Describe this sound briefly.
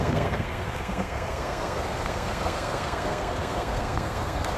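Wind buffeting a microphone held outside a moving pickup's window, over a steady rumble of tyres on a gravel dirt road.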